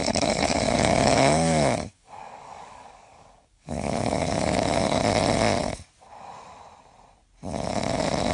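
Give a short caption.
Yellow Labrador snoring in deep sleep.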